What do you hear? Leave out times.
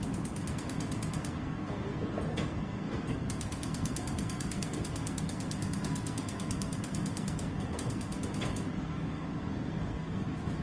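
Gas hob's electric igniter clicking rapidly and evenly as a burner is lit.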